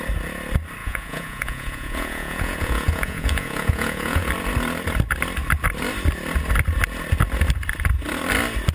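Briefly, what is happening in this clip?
Dirt bike engine revving up and down while ridden over rough, rocky ground, with knocks and clatter from the bike and wind buffeting the microphone.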